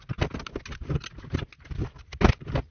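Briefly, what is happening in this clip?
Plastic housing and small metal parts of a BYD Atto 3 battery contactor block being taken apart by hand on a wooden workbench: irregular clicks, knocks and scrapes as covers are unclipped and parts handled.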